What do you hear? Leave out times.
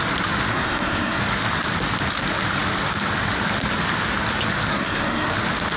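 Steady rain falling, with scattered sharp taps of single drops landing close by.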